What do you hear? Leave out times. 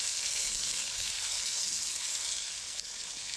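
Floured chicken pieces deep-frying in hot oil: a steady sizzle.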